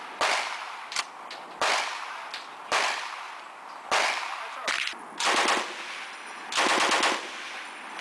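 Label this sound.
machine gun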